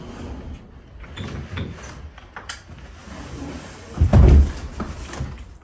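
Upholstered sofa being slid and bumped down carpeted stairs: scattered scrapes and knocks, with one heavy thud about three and a half seconds in.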